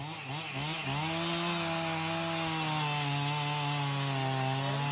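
Two-stroke gas chainsaw revving up and down a few times, then running steadily at high speed as it bites into a tree trunk. Its pitch dips briefly and picks up again near the end.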